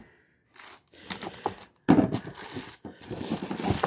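Plastic wrapping crinkling and rustling against cardboard as plastic-bagged airsoft gun parts are handled in their box. It comes in irregular bursts, louder and busier from about two seconds in.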